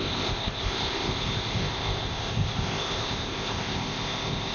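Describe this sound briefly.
Steam locomotive of the NZR Ww class running with its train.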